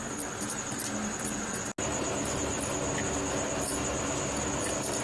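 A cricket trilling steadily in the background: a thin, high, finely pulsing tone, with faint scattered clicks. About two seconds in the sound cuts off abruptly and resumes with a slightly fuller, even hiss under the trill.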